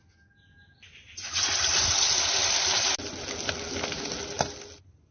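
A loud hissing rush for about two seconds, then quieter sizzling with scattered pops and crackles from sardines frying with curry leaves in hot oil in a pan. The sizzle cuts off abruptly near the end.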